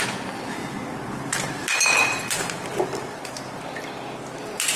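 A handful of sharp, scattered clinks and knocks against hard rock. The loudest, about two seconds in, has a short metallic ring, and another comes near the end.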